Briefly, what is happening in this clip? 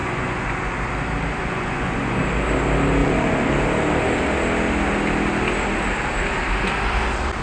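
Steady road-traffic noise.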